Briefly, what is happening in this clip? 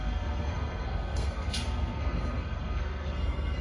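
Coaster commuter train at a station platform.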